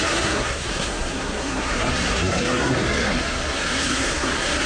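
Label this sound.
ocean waves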